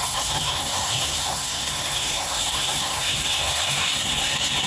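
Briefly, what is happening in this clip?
IKEA handheld battery-powered milk frother running steadily, its spiral whisk spinning in a small amount of milk in a glass: a steady whir with a hiss as the milk froths.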